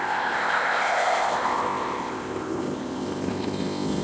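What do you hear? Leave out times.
Engine and road noise from a moving vehicle.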